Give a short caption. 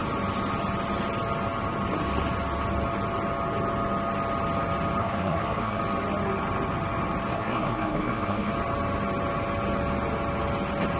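Steady hum of workshop machinery running, with several steady tones over an even mechanical noise and no rhythm of cutting strokes.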